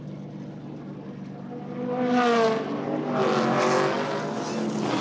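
NASCAR stock cars' V8 engines going past at speed. The loudest comes through about two seconds in with a falling pitch, and more follow close behind, over a steady low hum.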